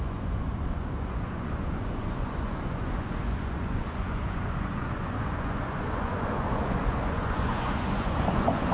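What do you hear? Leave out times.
City street traffic: a steady hum of passing vehicles.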